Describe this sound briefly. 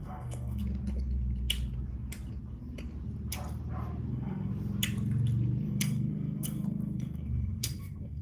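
Close-up chewing and biting of fresh native guava: irregular crisp crunches from the firm fruit and its seeds, over a steady low hum.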